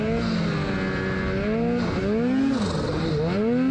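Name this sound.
snowmobile engine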